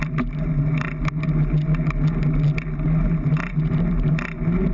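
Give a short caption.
Mountain bike riding heard from a camera on its handlebars: a loud, steady rumble of tyres and wind on the camera, with frequent rattling clicks from the bike as it rolls through shallow water and over tarmac.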